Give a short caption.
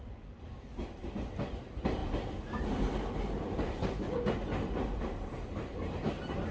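Running sound inside a motor car of a JR East E217 series electric train.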